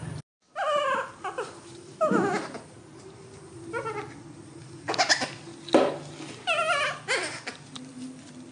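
Baby monkey crying in a series of short, high, wavering calls, with a few sharp knocks from handling a little after the midpoint.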